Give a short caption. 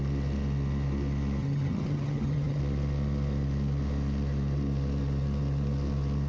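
Sharmax 4 hp petrol outboard motor running steadily under way, pushing an inflatable boat, its engine note holding an even pitch.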